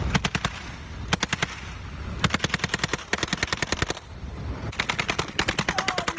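Browning .30-calibre belt-fed machine gun, converted to fire a propane and oxygen gas mix, firing a series of short rapid bursts of about a dozen shots a second. The longest burst runs a little over a second, near the end.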